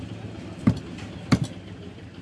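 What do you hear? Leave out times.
Heavy butcher's cleaver chopping beef on a wooden stump chopping block.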